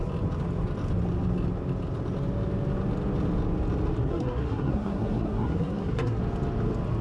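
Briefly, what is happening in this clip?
Car driving slowly along a rough, rutted dirt track, heard from inside the cabin: a steady low rumble of engine and tyres.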